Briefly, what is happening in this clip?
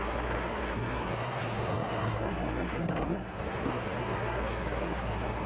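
Commercial pre-rinse spray nozzle blasting water onto a plastic cutting board in a stainless steel dish sink: a loud, steady hiss of spray.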